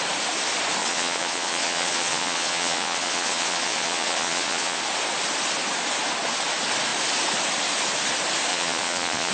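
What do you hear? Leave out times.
Whitewater river rapids rushing, a loud steady roar of churning water.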